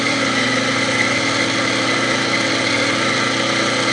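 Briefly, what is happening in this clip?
A vintage Hoover Handivac hand vacuum's electric motor running steadily with a whine, while water pours onto it and is flung off the spinning fan.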